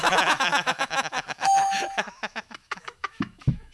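Several men laughing hard together in quick, pulsing bursts that thin out and fade after about three seconds. A short steady beep-like tone sounds for about half a second a little past the middle.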